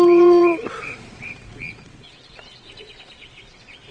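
A dog whining once for about a second, a steady-pitched begging whine for food held in front of it, followed by faint high bird chirps and twittering.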